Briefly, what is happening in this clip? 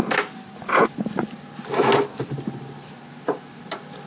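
Irregular clicks, knocks and rustles of things being handled on a wooden table.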